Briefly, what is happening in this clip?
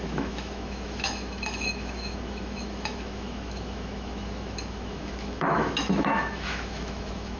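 Scattered clinks and knocks of kitchenware being handled: a ceramic bowl and utensils set against the cutting board and table, a few light taps.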